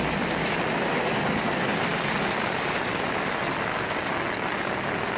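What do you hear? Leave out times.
Rain falling steadily onto water-covered pavement, an even hiss of splashing drops.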